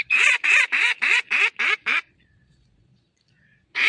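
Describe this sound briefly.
Two hand-held duck calls blown by hunters, sounding runs of rapid quacking and whistling notes in bursts with short pauses between them, to lure ducks in to the decoys.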